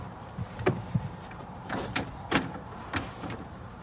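Plastic headliner trim of a Lexus RX350 being pried and pulled down by hand, its clips and panel clicking and knocking: several sharp clicks, the loudest right at the start.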